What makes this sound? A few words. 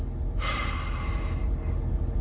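sigh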